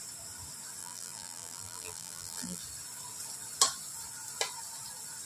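Sliced onions and green chillies frying in oil in a pressure cooker, a soft steady sizzle, with two short sharp clicks a little past three and a half and four and a half seconds in.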